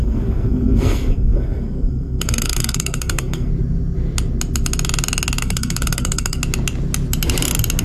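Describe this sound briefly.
Heavy conventional fishing reel ratcheting and clicking in fast runs while a large hooked halibut loads the line.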